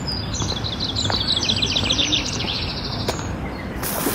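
A small songbird sings a fast trill of repeated high notes lasting about two and a half seconds, over a steady low outdoor rumble, with a brief rush of hiss near the end.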